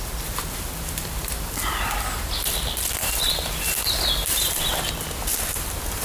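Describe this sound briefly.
Footsteps and rustling on a mossy forest floor.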